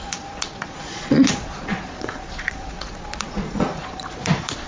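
Cockatiel pecking and crunching food in a small plastic feed cup: scattered sharp beak clicks against the plastic and a few soft crunches of chewing, with a faint steady hum behind.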